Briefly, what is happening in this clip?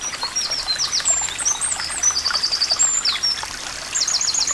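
Babbling stream running steadily.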